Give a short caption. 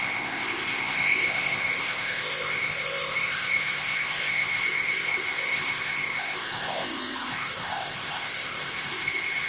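Handheld electric rotary buffer running with a steady high whine as its cloth buffing wheel polishes an aluminum truck grill.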